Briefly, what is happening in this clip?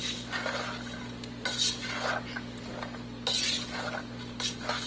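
Wooden spoon stirring food in a metal cooking pot.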